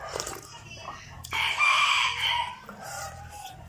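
A rooster crowing once, about one and a half seconds in, lasting about a second, the loudest sound here. Before it, a soft sip of soup from a spoon.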